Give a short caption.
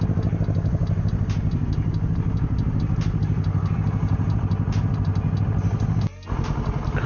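Motorcycle engine idling and running at low speed, a steady pulsing drone.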